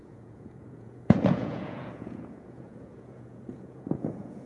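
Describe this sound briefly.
Fireworks going off around town.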